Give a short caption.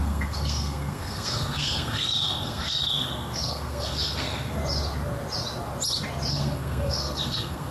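Outdoor birdsong: small birds chirping repeatedly with short high notes throughout.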